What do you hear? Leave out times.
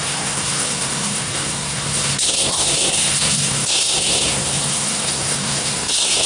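Fried rice sizzling in a hot wok as it is stirred and tossed with a steel ladle.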